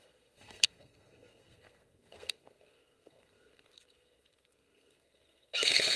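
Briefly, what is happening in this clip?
Electric airsoft rifle (AEG) firing up close.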